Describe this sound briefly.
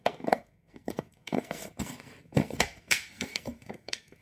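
A dog chewing a 2-liter plastic soda bottle. The plastic crackles and crinkles in quick, irregular runs of crunches, broken by brief pauses.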